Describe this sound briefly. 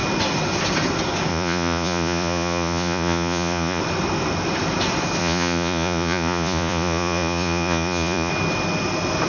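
Steady factory machinery noise with a faint high whine and scattered short clicks and knocks, as around a running rigid box making machine.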